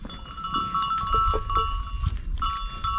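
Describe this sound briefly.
Bells on a flock of goats and sheep, clinking on and off as the animals move, with uneven low knocks and rumbles underneath.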